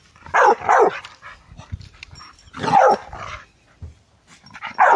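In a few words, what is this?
dog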